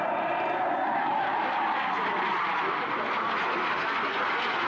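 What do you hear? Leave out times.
Jet noise from a Hawker Hunter flying a display pass: a loud, continuous rushing engine sound.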